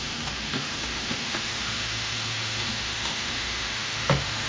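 A butter-and-flour roux, with chicken drippings and a splash of lemon juice, sizzling and bubbling in a cast-iron skillet. It gives a steady hiss with scattered small pops and one sharper tick about four seconds in.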